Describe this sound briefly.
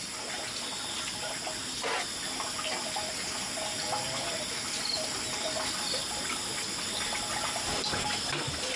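Running water with scattered knocks and clinks.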